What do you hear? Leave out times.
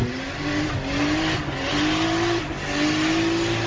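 Nissan RB25DET turbocharged inline-six in an R33 Skyline, its exhaust manifold gaskets freshly replaced, revving hard.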